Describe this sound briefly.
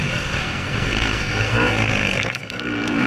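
Dirt bike engine heard close up from the rider's onboard camera, revving up and down again and again through acceleration, gear changes and easing off over a rough track. A steady wind rush runs under it, with a few sharp knocks from bumps.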